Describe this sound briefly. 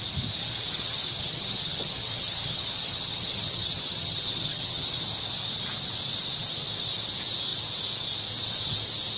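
Chorus of crickets, a dense, steady high-pitched shrill that never breaks.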